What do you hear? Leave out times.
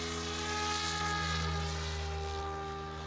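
Radio-controlled model helicopter in flight.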